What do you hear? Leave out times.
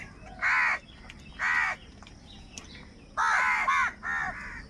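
A flock of house crows cawing: many short caws in quick runs, some overlapping.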